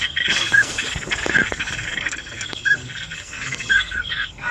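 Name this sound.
duck, shotgun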